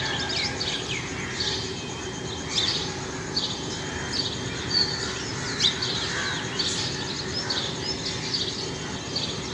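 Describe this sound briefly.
Many birds chirping and calling over a steady low background noise.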